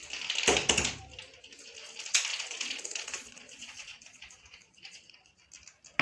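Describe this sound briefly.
A kitten's claws and paws skittering, tapping and scuffing on a hard terrazzo floor as it dashes and pounces after a string toy.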